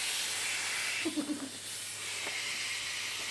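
A person blowing hard by mouth into the valve of an inflatable vinyl chair: two long, breathy rushes of air, the second starting about halfway through.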